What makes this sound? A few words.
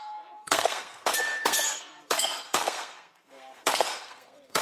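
gunshot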